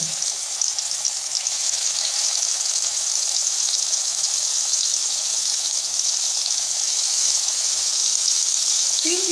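Coated fish fillets deep-frying in hot oil in a small karahi: a steady, crackling sizzle of bubbling oil that grows slightly louder toward the end.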